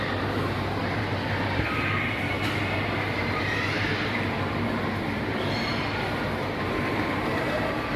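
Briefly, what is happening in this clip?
Steady background din of a busy supermarket: a constant low hum under indistinct chatter from shoppers.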